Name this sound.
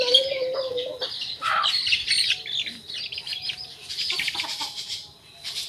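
bird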